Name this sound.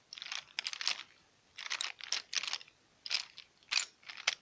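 pencil case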